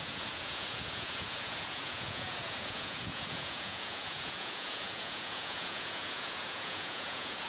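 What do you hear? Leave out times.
Steady rushing of water pouring over a rocky cascade, a continuous even roar with no break.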